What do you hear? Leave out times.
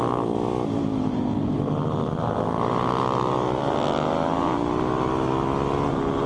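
Stomp 140 pit bike's single-cylinder four-stroke engine at racing speed, heard from on board.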